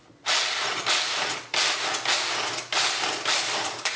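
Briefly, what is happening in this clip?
Pistachios being chopped in a small manual food chopper.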